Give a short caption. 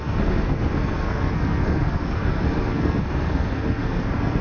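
Steady road and wind noise from a vehicle driving along a road, with low engine and tyre sound beneath.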